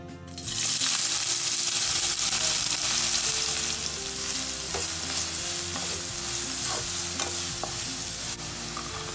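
Chopped red onions sizzling in hot oil and ghee in a pan. The sizzle starts suddenly and loud about half a second in as they hit the fat, then settles to a steadier frying hiss with a few light clicks as they are stirred.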